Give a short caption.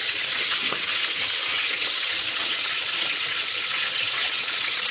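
Boneless milkfish (bangus) fillets sizzling loudly and steadily in hot cooking oil in a metal wok.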